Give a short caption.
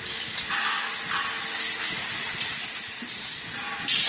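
Automatic LPG cylinder filling line running.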